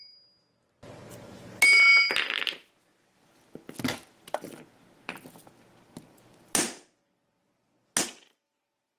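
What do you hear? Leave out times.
A hockey puck frozen hard in liquid nitrogen hitting a concrete floor again and again, giving sharp, glassy clinks.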